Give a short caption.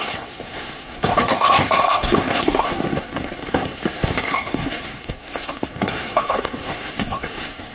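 Footsteps and the rustle of ferns and brush as a hiker carrying a loaded pack pushes along an overgrown trail, with irregular brushing and knocking of gear.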